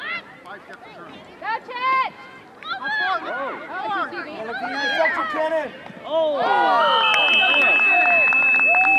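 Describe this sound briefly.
Children shouting across the field.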